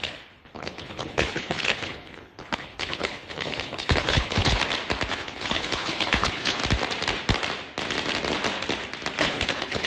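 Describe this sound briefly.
Firecrackers going off on the ground in a rapid, continuous barrage of sharp bangs and cracks, with a few brief pauses.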